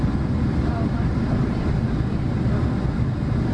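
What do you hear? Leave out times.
Cabin noise of a Boeing 777 taxiing.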